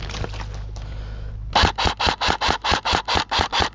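Airsoft rifle firing a rapid string of about a dozen shots, roughly five a second, starting a little under two seconds in.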